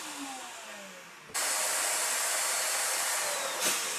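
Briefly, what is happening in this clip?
Air rushing out of latex party balloons as they deflate.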